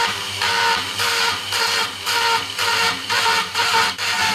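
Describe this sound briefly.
Rotary multifunction tool with a small burr grinding down a metal pin through a wooden screwdriver handle, to free the handle.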